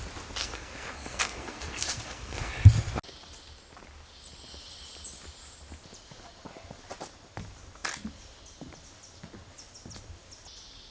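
Footsteps on a rainforest trail, with low rumble from the camera microphone and a sharp knock about two and a half seconds in. After that it turns much quieter: scattered faint steps and a faint high hum that comes and goes.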